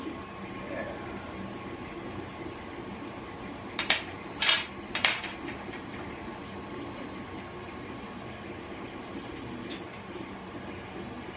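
Three sharp metallic clinks about half a second apart, each ringing briefly, as a small tool or metal hardware is set down on a glass-topped table. A steady low hum runs underneath.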